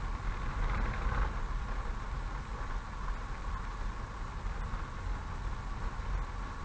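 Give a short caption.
Car driving slowly on a rough dirt road, heard from inside the cabin: a steady low rumble of engine and tyres with a few faint knocks.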